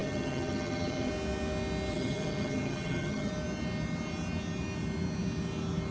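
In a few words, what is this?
CNC lathe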